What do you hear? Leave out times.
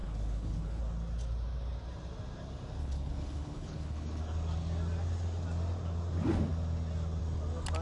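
Low, steady engine drone and road noise heard inside a moving bus cabin.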